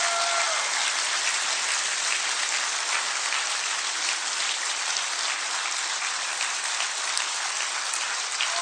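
Large crowd applauding steadily, the clapping easing off slowly toward the end.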